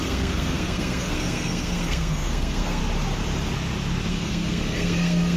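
A short hissing burst from an air ratchet right at the start, then steady workshop background noise with a low hum that swells a little about four seconds in.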